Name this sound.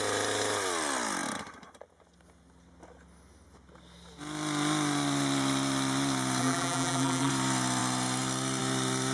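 chainsaw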